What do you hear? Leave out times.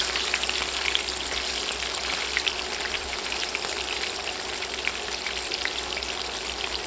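Pomfret fish shallow-frying in hot oil in a pan: a steady sizzle peppered with many small crackles and pops of spitting oil.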